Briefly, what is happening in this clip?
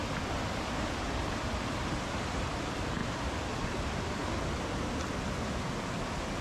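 Steady rush of a mountain river pouring over rapids and small cascades.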